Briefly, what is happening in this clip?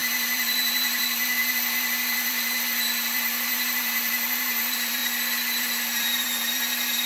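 A horizontal metal-cutting band saw running steadily through a steel beam, heard in two separate takes.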